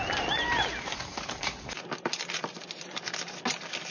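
Paper banknotes rustling and crinkling as a stack of dollar bills is fanned through and counted by hand, with a quick run of light snaps from the notes.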